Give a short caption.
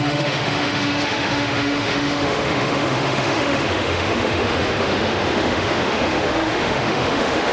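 Freight train rolling past at close range: a steady, loud rumble of boxcars and container cars on the rails.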